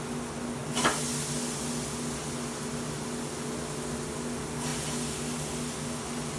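Chopped onions and bell peppers sizzling in hot dark roux in a pot, the hiss louder for a few seconds after about a second in, over a steady hum. A sharp knock about a second in and two light clicks near the end.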